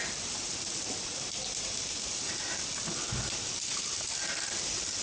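Chopped onions and margarine sizzling in a nonstick frying pan turned up to full heat, the margarine melting, with the light scrape and tap of a wooden spatula stirring them and a soft knock about three seconds in.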